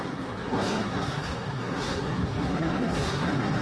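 Berlin S-Bahn train running, heard from inside the carriage: a steady rolling rumble of wheels on rail with several sharp clacks from the wheels.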